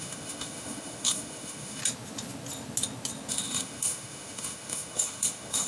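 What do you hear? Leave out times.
Steel hex nut spun on a brass threaded rod, clicking and rattling against the threads.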